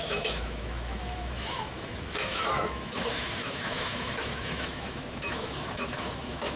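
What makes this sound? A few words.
stir-frying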